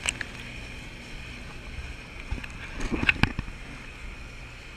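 Steady low engine rumble from a houseboat's stern exhaust pipe, with water gushing out of it at the lake surface. A short clatter of knocks comes about three seconds in.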